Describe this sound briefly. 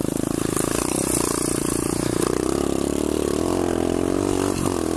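2015 SSR 125cc pit bike's single-cylinder four-stroke engine running under throttle, heard from the rider's seat, its pitch rising and falling with the throttle as it rides over rough grass.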